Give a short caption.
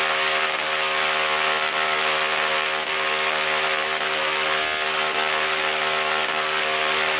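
Double-resonant solid-state Tesla coil firing continuously, its arcs giving a loud, steady, harsh buzz at the interrupter's pitch.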